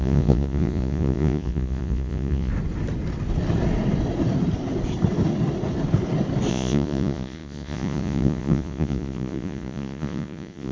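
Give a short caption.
Wind buffeting the microphone on a moving dog sled pulled over snow by a husky team.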